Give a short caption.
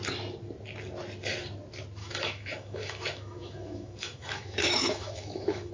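A person chewing and biting crunchy snack food close to the microphone: a string of short crunches.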